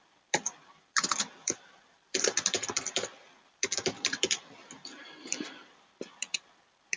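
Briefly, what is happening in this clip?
Typing on a computer keyboard.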